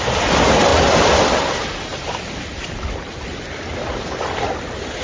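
Small waves washing in over a sandy shore, with a louder swell of surf and splashing about a second in that then eases off.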